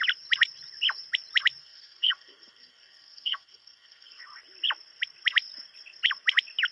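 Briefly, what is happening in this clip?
Common quail calling: many short, sharp notes in quick irregular runs, over a steady high-pitched drone.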